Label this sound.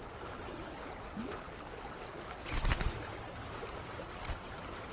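river water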